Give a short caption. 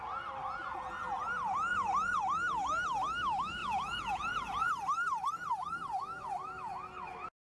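Emergency vehicle sirens.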